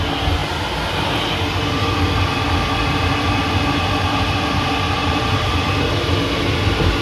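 LPG-fired Worcester Ri condensing boiler running steadily at full rate during combustion setup: an even rush of fan and burner with a few steady hum tones underneath.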